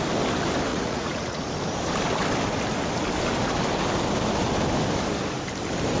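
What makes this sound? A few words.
ocean waves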